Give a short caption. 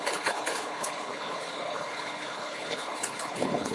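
Steel parts clinking and knocking on a steel workbench, with the clicks of a wrench turning nuts as flat-bar links are bolted to the ladder's steel treads, over a steady machine hum.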